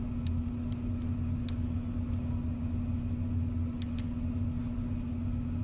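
Steady mechanical hum with one held low tone and a low rumble under it, with a few faint ticks scattered through it.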